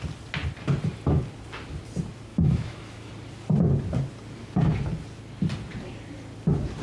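Footsteps on a wooden floor, a series of separate thuds about a second apart as a man walks across the room.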